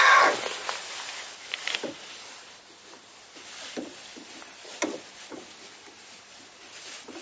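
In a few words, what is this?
milling machine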